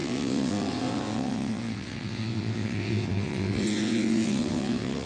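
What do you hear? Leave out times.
Racing mini pickup trucks running at speed around an oval track, their engines rising and falling in pitch.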